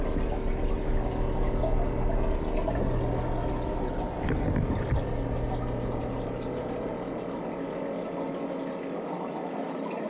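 Aquarium pump and water running steadily, with a low hum and two short knocks about four and a half seconds in.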